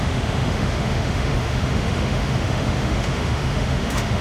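Steady flight-deck noise of an Airbus A320 on final approach: a continuous rushing of air over a low rumble. A faint click sounds near the end.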